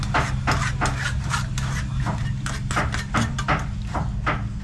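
Knife mincing lemongrass by hand, chopping in quick, uneven strokes of about four a second, over a steady low hum.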